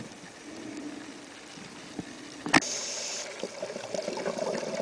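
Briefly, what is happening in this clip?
Scuba diver breathing through a regulator underwater.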